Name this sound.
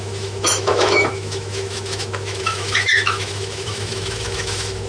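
cordless drill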